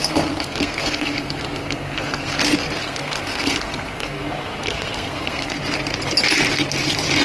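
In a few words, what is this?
rice grains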